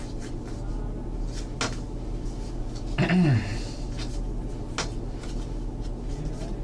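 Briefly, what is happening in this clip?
Stack of paper trading cards being flipped and slid through the hands, a run of soft quick flicks with two sharper clicks.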